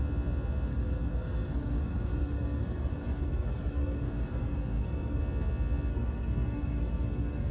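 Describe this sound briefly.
Steady cabin noise of an Airbus A319-112 in flight: the drone of its CFM56 turbofan engines and the rush of air past the fuselage.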